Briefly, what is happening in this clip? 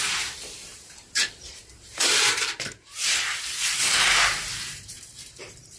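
Hands scooping soaked paddy (unhusked rice) out of a plastic tub into a metal basin: a wet rustle of grain with water dripping and trickling off it, broken by a few short, loud rasps.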